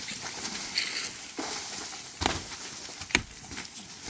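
A long-handled digging tool striking and scraping the packed earth and rubble of a mud-and-timber roof being demolished, with two hard knocks about a second apart near the middle.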